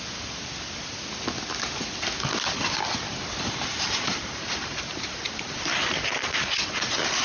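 Hardcover picture book being handled and a page turned: faint paper rustles and clicks in two short clusters, about two and a half seconds in and again around six seconds in.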